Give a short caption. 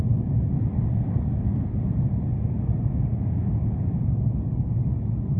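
Tohoku Shinkansen bullet train running at speed, heard from inside the passenger cabin: a steady, unbroken low rumble of the train in motion.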